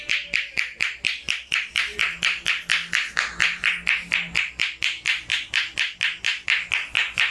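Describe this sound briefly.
Rapid, even hand tapping in a head massage.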